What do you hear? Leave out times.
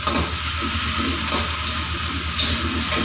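Garlic, onion and tomato sizzling in oil in a steel wok, with shrimp in the pan later on, while a metal spatula stirs and scrapes, clicking against the pan many times.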